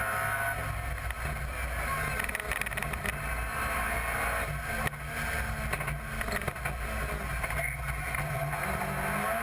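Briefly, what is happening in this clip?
BMW Compact rally car's engine driven hard at racing pace, heard from inside the cabin. The revs climb and drop again and again with gear changes and lifts off the throttle, over a steady low road and tyre rumble.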